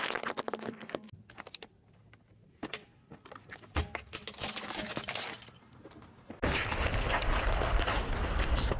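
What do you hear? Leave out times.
A car tyre crushing things: bursts of cracking and crunching, with a dense crackle as a plastic toy car breaks under the wheel.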